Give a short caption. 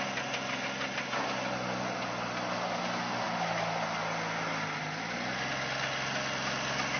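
Engine of a Kubota CF-2200 eight-wheeled mini dumper running as the machine drives about, its pitch rising and falling with the throttle.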